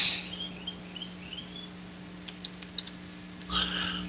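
A short run of computer keyboard keystrokes, about half a dozen quick clicks around two and a half to three seconds in, typing a new ticker symbol into charting software. A faint steady electrical hum lies underneath, with a soft rush of noise at the start and again just before the end.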